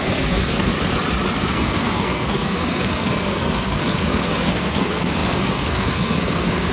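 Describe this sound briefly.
Shallow water running over rocks in a narrow stone-lined channel.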